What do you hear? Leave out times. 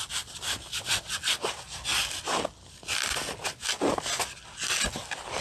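Sleeping gear being handled: fabric rustling and rubbing in a run of quick strokes.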